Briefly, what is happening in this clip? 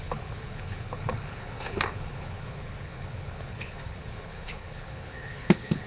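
Knife cutting peeled fruit held in the hand, pieces falling into a wooden rujak mortar: scattered light clicks of the blade.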